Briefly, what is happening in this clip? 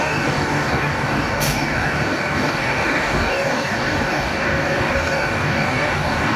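LNER Azuma Class 800 bi-mode train running past on its underfloor diesel engines: a steady engine hum over wheel-on-rail rumble.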